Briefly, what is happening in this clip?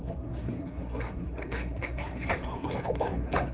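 Close-miked chewing and mouth sounds, with the scattered clicks and scrapes of a plastic fork working inside a paper food container.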